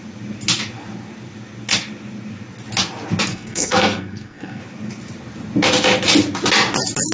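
Craft knife slitting the plastic shrink wrap on a CD case, with short sharp scratches and crinkles of the plastic. A few single strokes come about a second apart, the loudest about three and a half seconds in, then a quick run of strokes near the end.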